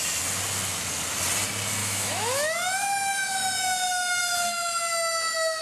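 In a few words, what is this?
fire truck siren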